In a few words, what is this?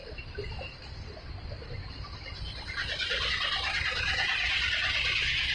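birds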